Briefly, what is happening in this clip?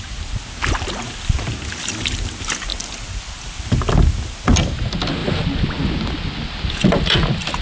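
Splashing water with sharp knocks and rattles against a plastic fishing kayak as a hooked chain pickerel is played alongside and scooped into a landing net.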